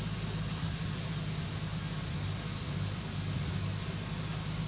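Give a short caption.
Allis-Chalmers diesel tractor engine cranking steadily on its starter in freezing weather without its block heater plugged in.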